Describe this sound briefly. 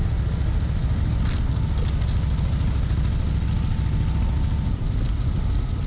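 Harley-Davidson V-twin motorcycle engine running steadily on the move, a heavy low drone throughout.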